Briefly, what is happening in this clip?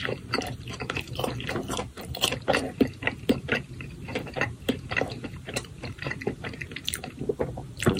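A person biting and chewing a spice-crusted, oven-roasted chicken drumstick: continuous wet chewing with many small crunches and clicks.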